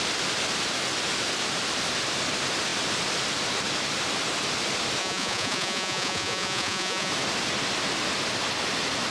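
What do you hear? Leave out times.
Waterfall and whitewater rapids pouring over granite, a steady, even rush of water.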